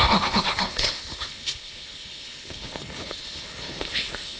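A man's pained "ow" cries from handling a hot bun trail off at the start, then a single knock about a second in, followed by a faint steady hiss with a few light clicks.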